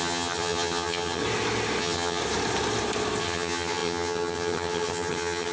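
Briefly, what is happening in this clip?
Special Adhesive Process Machine MkIII F1 running steadily in continuous operation.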